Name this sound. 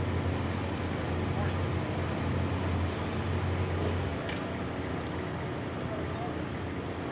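vehicle engine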